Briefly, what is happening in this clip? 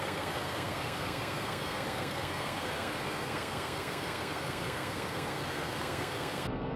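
Steady hiss and whine of a camera drone's propellers.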